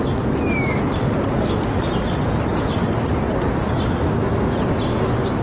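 Outdoor ambience: a steady background hiss with small birds chirping again and again, and one short falling call about half a second in.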